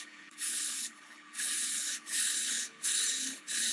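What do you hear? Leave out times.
Hand turning tool cutting into jackfruit wood spinning on a lathe: a loud rough hissing scrape as shavings peel off, dropping out and coming back many times as the cut stops and starts, over a steady low hum.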